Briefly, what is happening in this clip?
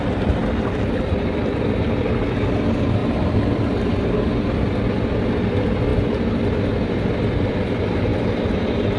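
Jacuzzi tub jets running: the pump motor's steady hum under the noise of water churning and bubbling in the tub.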